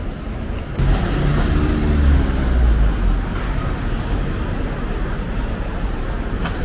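A motor vehicle's engine passing along the street, swelling about half a second in, loudest around one and a half to two and a half seconds in and then fading, over steady traffic noise.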